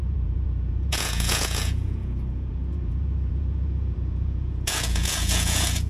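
Wire-feed welder tack-welding a sheet-steel patch onto a truck floor pan: three bursts of arc crackle, each about a second long, the last starting near the end. The welds are laid in short spots so the thin metal doesn't overheat. A steady low hum runs underneath.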